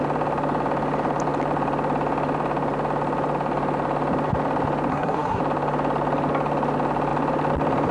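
Steady low hum and hiss, with one short click about four seconds in.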